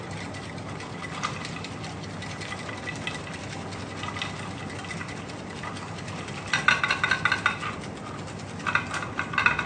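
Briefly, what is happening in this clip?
Wire whisk whipping cream in a glass bowl set over ice.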